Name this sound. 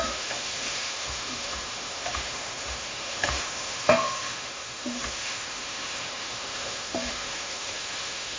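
frying food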